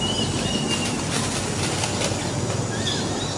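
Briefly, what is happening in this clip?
Steady outdoor background noise with a bird's short high chirps, repeated in runs of several at a time throughout.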